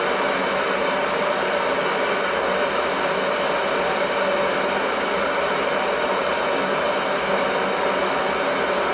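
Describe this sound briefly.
A steady, even rushing noise with a faint hum mixed in, unchanging throughout.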